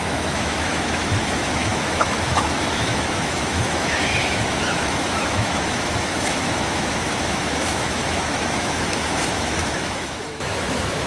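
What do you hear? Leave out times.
Steady rushing noise of running water.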